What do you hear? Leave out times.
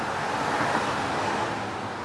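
Wind and road noise heard from inside a slowly moving car.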